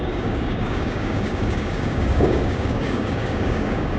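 Steady low rumbling background noise, with no ball strikes.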